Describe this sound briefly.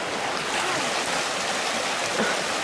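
Steady rushing of a small creek flowing over rocks.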